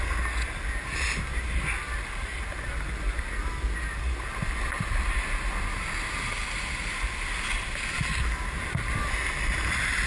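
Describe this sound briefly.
Skis sliding and scraping over packed, rutted piste snow, with a low rumble of wind on the microphone.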